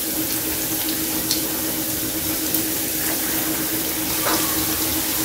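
Mysore bondas deep-frying in hot oil in a kadhai: a faint, steady sizzle of bubbling oil with a few small pops, over a faint steady hum.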